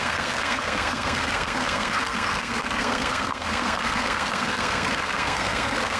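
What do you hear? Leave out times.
Shallow stream water pouring over a rock lip and splashing into a foamy pool among stones: a steady rush of running water.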